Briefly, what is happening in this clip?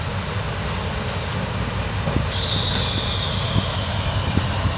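Narrow-gauge diesel locomotive approaching at low speed, its engine's low rumble growing steadily louder.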